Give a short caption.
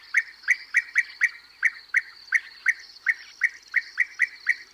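European bee-eaters calling.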